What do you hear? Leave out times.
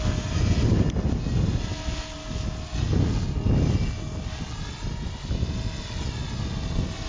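Align T-Rex 250 electric RC helicopter in flight: a steady whine from its motor and rotors that bends up and down in pitch as it manoeuvres. Heavy wind buffets the microphone in gusts.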